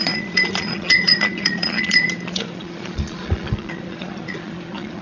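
Ceramic teacups and saucer clinking: a quick run of light, ringing clinks that stops about two and a half seconds in, followed by a few dull bumps, over a steady low hum.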